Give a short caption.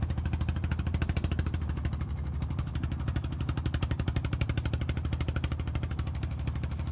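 Engine of a homemade truck heavily laden with sacks of corn, labouring up a steep dirt slope with a fast, even beat.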